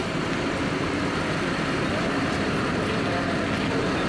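Street traffic noise: vehicles running nearby, a steady mix of engine hum and road noise.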